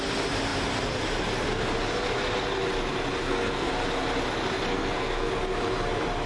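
Two coupled West Midlands Railway Class 172 diesel multiple units drawing away past the platform, their diesel engines running under power over the rumble of the wheels on the rails. The engine note climbs steadily from about two seconds in.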